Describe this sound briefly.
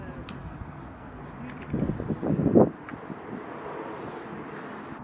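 Outdoor ambience with wind noise on the microphone.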